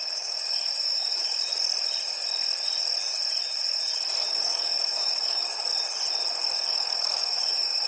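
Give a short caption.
Crickets chirring steadily at a high pitch.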